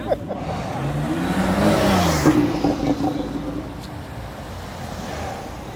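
A car driving off past the crowd, its engine note rising and then falling as it goes by, loudest about one and a half seconds in.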